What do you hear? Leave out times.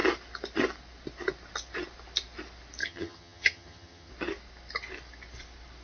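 Close-up crunching and chewing of a crisp Oreo sandwich cookie, in quick runs of small crackly crunches.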